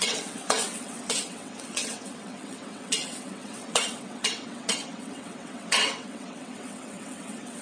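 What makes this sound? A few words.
wok stirring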